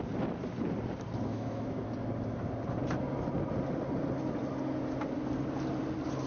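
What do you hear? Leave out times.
Motorboat engine running under way with wind on the microphone.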